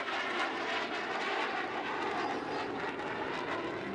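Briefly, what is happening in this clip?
F-16 fighter jet flying past, the noise of its single jet engine loud and steady, its pitch sinking slowly as it moves away.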